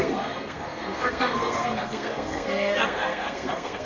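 Voices chattering in a busy restaurant dining room, several people talking at once.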